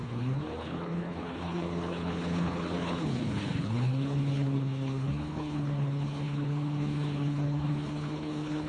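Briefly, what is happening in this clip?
Jet ski engine running at moderate throttle. Its pitch dips and climbs back several times as the throttle is eased off and reapplied. Water splashes off the hull and wind blows on the microphone.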